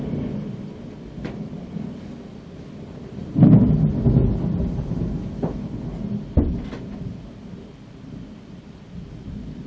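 Thunder from a close lightning strike: it breaks in suddenly and rolls on in rumbles, with a louder peal about three seconds in and a sharp crack a few seconds later, then dies away under steady rain.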